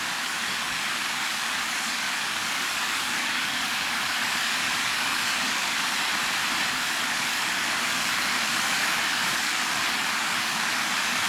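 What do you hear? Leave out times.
Firework fountains spraying sparks with a steady, loud hiss, growing slightly louder as more fountains burn together.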